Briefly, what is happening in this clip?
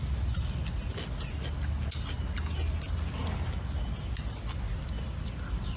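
Close-up chewing of crunchy animal ear, the cartilage crunching in many irregular sharp clicks.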